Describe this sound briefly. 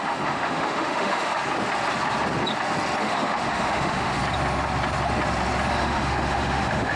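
Shantui DH17C2 bulldozer's diesel engine running with a steady mechanical clatter while pushing sand. Its low rumble swells and drops back several times.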